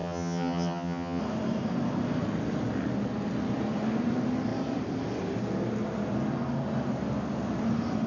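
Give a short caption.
Several BriSCA F1 stock cars' V8 engines racing round the track in a continuous loud din, their pitch rising and falling as the drivers accelerate and lift.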